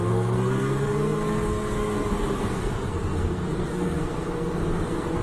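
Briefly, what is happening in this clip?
Snowmobile engine running while riding, heard from the seat.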